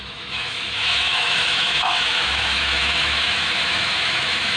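Chicken pieces sizzling in hot melted butter in a non-stick frying pan; the sizzle swells about a second in as the pieces go in and then holds steady. A short knock about two seconds in.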